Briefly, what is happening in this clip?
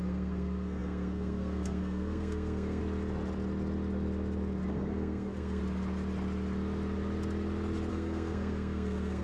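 Polaris RZR side-by-side's engine running at low trail speed, heard from inside the open cab.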